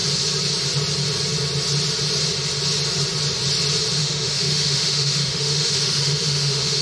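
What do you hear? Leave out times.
Steady mechanical hum with a hiss of running water from a fish-farming tank's water circulation.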